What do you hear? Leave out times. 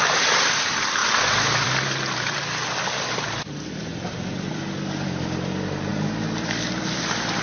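Engines of Toyota Land Cruiser 4x4s driving slowly through mud, revs rising and falling.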